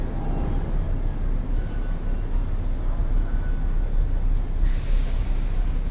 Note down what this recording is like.
Walk along the track, To the direction of the MRT station